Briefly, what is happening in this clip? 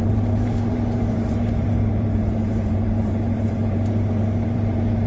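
2017 Corvette Grand Sport's 6.2-litre V8 running at a steady cruise, a constant low drone heard from inside the open-top cabin.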